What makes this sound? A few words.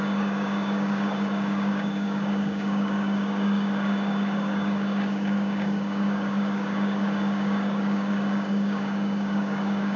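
lathe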